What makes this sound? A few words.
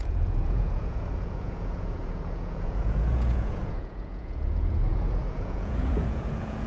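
vehicle horn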